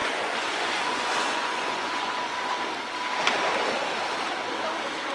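Gentle surf on a pebble beach: small waves from an almost calm sea washing softly onto the shore, a steady hiss that swells and eases slightly.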